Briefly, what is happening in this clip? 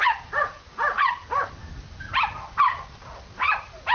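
Jagdterrier barking at a wild boar it is holding at bay.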